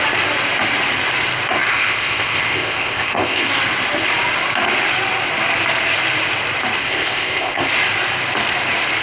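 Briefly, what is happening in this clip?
Chicken pieces and spice masala sizzling in an aluminium pot while a spatula stirs and scrapes through them.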